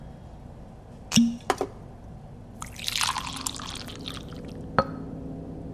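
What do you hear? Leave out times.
Water poured from a ladle over the hands in a Shinto ritual hand-washing: a couple of sharp knocks.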